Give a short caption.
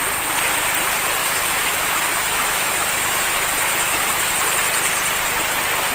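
River water rushing over a shallow, rocky stretch, a steady hiss. A high, steady trilling comes and goes over it in long stretches.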